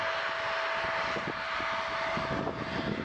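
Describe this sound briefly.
Beechcraft King Air twin turboprop running on the runway, its propellers giving a low steady drone.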